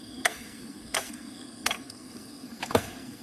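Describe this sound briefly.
Bamboo being chopped with a blade.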